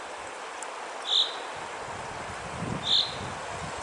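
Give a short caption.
A waterfall falls onto rock with a steady rushing sound.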